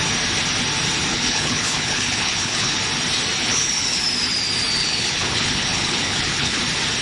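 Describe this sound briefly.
Steady machinery noise of a running PVC pipe extrusion line, its motors and pumps droning evenly under a constant high whine.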